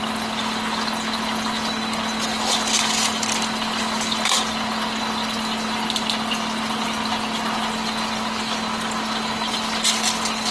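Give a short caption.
Aquarium filter running: a steady hum under a constant wash of falling water. A few short, sharp splashes stand out.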